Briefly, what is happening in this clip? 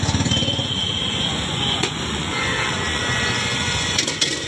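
Street traffic with a motorcycle engine running close by.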